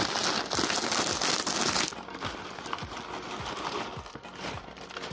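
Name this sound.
plastic bag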